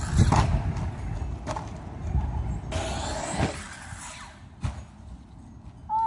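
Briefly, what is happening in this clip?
Brushless electric RC monster trucks, a Redcat Avalanche XTE on a 4S battery among them, driven in bursts: the motor whine rises and falls several times. A few sharp knocks come through.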